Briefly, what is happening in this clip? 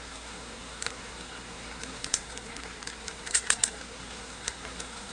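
Plastic 3x3 puzzle cube being twisted by hand: scattered sharp clicks and snaps as the layers turn.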